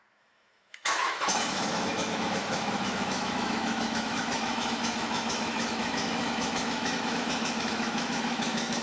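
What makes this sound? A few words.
motorcycle engine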